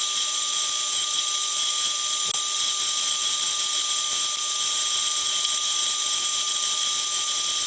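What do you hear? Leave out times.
Drill press spinning a wire cup brush, with a chisel held against the bristles to scrub off rust.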